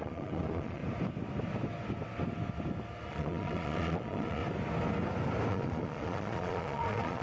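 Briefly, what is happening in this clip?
New Holland LS180 skid steer's diesel engine running steadily while the machine drives on dirt.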